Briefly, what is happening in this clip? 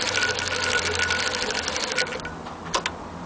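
Antique hand-crank Singer 15K80 sewing machine being cranked: after a few separate clicks.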